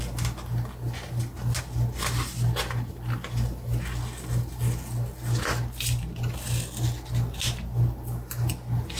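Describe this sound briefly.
Paper sticker sheets being handled and shuffled: scattered ticks, taps and brief rustles, over a low, evenly pulsing hum.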